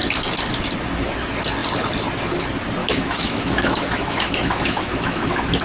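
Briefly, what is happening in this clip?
Water poured from a small plastic bottle into a PET bottle, a steady trickle and splash as it fills.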